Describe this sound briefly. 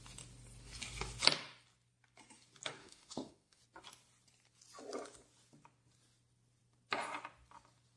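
Small clear plastic zip-lock parts bag rustling and crinkling in the fingers in short, scattered bursts, with a few light clicks of small lighter parts being handled.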